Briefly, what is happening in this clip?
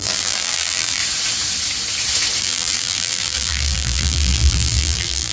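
Hot oil in a small frying pan during tempering: mustard seeds and dals crackling and popping irregularly.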